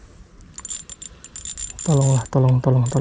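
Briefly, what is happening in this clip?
Small spinning reel (Mini 100) ratcheting and clicking as a hooked fish is played on light line.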